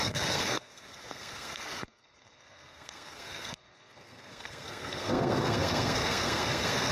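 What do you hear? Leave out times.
Heavy rain pouring down steadily.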